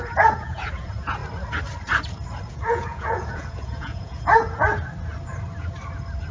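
Dog giving short yips and barks, mostly in quick pairs, over a steady low rumble.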